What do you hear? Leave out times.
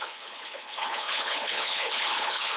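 Scattered clapping and crowd noise from a seated dinner audience.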